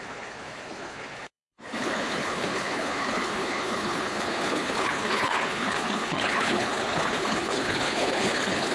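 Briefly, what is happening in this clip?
Creek water running over stones, heard in several short clips separated by brief silent cuts.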